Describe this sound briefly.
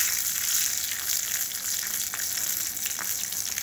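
Tempering of mustard seeds and urad dal sizzling in hot oil in a clay pot.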